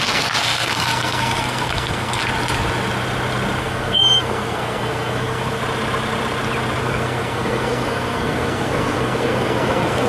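A car's engine idling steadily, with a short, high-pitched beep about four and a half seconds in.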